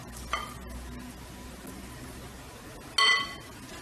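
A spoon clinking against a glass mixing bowl: a light tap about half a second in, then one sharp, ringing clink just after three seconds that dies away quickly.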